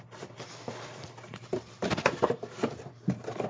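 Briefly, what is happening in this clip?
Large cardboard box being handled.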